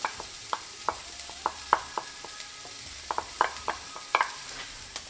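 Wooden spoon tapping and scraping chopped green chile off a ceramic dish into a stainless saucepan, a string of light irregular clicks, over the faint sizzle of rice frying in butter and oil.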